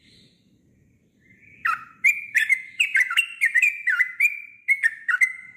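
Yellow-vented bulbul (trucuk) singing: a rapid run of about a dozen short, bubbly, sweeping notes, starting about two seconds in and lasting nearly four seconds.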